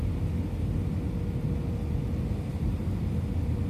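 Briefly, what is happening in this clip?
Airbus A320 cabin noise over the wing on final approach with flaps extended: a steady low rumble of engines and airflow.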